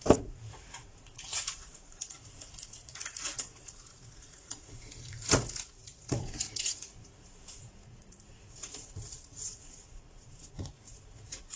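Handling sounds of a smartphone being taken apart on a bench: clear plastic film crinkling and tearing as it is peeled, with scattered sharp clicks and taps as the heated screen assembly is worked loose. The sharpest click comes about a third of a second in.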